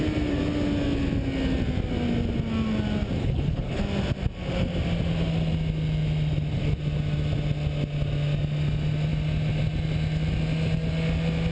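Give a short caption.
Kawasaki Ninja 1000's inline-four engine under load on a track, with wind rush over the bike.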